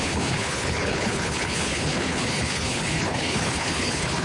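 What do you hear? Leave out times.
Long freight train of covered goods wagons rolling past at close range: a loud, steady noise of steel wheels running over the rails, with faint steady tones above it.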